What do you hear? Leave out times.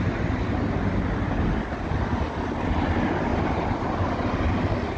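Road traffic on a town street: cars passing by with a steady rumble of engines and tyres.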